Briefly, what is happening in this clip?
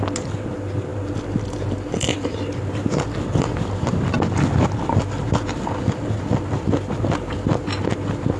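A person chewing and crunching mouthfuls of food close to a lapel microphone: a run of short, wet clicks and crunches.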